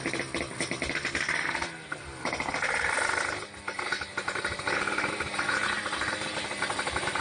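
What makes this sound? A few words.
motorcycle engine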